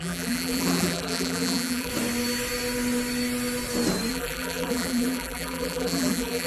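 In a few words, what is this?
string trimmer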